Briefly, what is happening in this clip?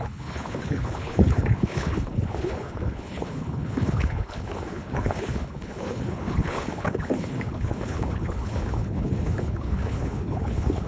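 Wind buffeting the microphone over water lapping and splashing against the Hobie Outback kayak's hull on choppy water.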